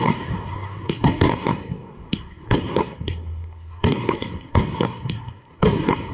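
Aerial fireworks shells bursting overhead: about a dozen sharp bangs at irregular intervals, some in quick pairs, each fading out between reports.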